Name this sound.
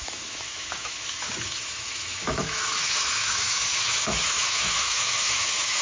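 frying food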